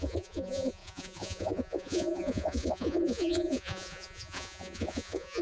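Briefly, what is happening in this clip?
Domestic pigeons cooing: two runs of rolling coos.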